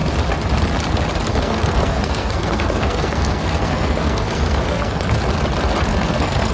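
Steady hiss and patter of water spray from a pole-and-line tuna boat's sprinkler jets, mixed with skipjack tuna slapping onto the deck as they are flicked aboard on poles.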